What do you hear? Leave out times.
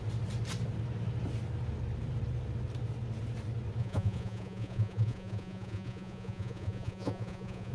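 A steady low mechanical hum, engine-like, runs throughout. A few light, sharp clicks come through it, from a knife against the cutting board while cutlassfish fillets are trimmed.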